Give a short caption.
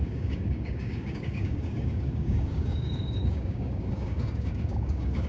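Ethanol tank cars of a CSX freight train rolling past close by.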